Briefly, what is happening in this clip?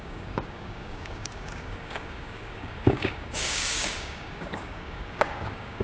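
A small machined aluminium part handled and set down on a cloth-covered table: a few faint taps and knocks over a steady background hiss.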